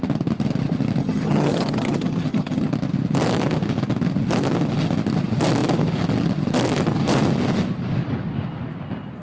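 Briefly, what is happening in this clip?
Ground-level fireworks charges exploding in a rapid barrage that blends into one continuous rumble.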